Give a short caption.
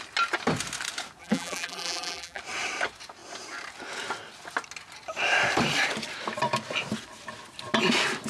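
A man grunting and straining with effort while lifting a heavy manual gearbox up into place beneath a car. Irregular metallic clunks and knocks sound as the gearbox and its bolts meet the engine.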